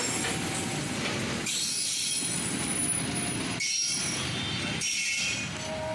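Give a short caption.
Railway fuel tank wagons of a freight train rolling past: a steady rumble of wheels on rail, with short high-pitched squeals coming and going several times.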